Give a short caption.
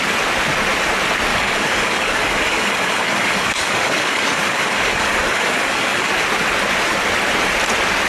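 Steady rushing noise of running water.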